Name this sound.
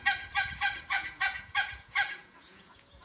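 duck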